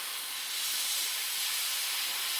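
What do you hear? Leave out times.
Oxyacetylene cutting torch hissing steadily as it cuts a circle through a metal plate.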